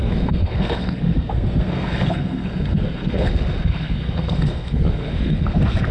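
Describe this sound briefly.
Sea kayak paddling: paddle blades dipping and dripping, with water splashing and lapping against the hull in a steady run of small splashes.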